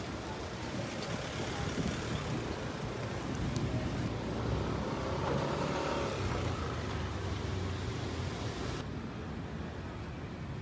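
City street traffic noise: a steady hum of passing cars and engines, changing in character about four and again about eight and a half seconds in.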